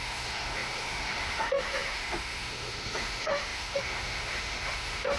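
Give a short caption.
Dishes and metal kitchenware clinking and clanking at irregular moments while being washed.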